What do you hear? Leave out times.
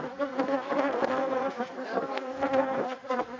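Honeybees buzzing in large numbers around an opened hive: a dense, continuous hum made of many overlapping buzzes that waver up and down in pitch as the bees fly close past.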